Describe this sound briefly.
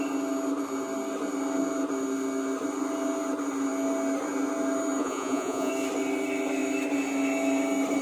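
X Smart 3D printer printing: a steady mechanical hum with several steady tones from its motors and cooling fans.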